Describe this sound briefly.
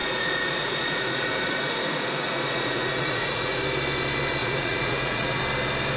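Ex-Cell-O 602 ram turret knee mill running.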